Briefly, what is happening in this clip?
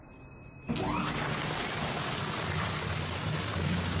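Dual-shaft industrial shredder with a 50-horsepower drive shredding rolls of sandpaper trim.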